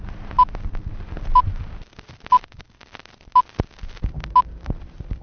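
Old film-leader countdown effect: a short beep about once a second, six in all, over the crackle and pops of worn film. A low hum drops out partway through and returns near the end.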